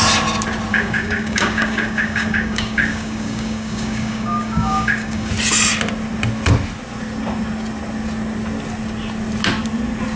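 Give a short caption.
Black plastic opening pick and spudger clicking and scraping against an HTC A9 smartphone's frame and parts as it is pried apart. Scattered sharp clicks and a few longer scrapes sound over a steady low hum.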